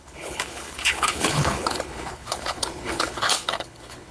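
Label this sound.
handling noise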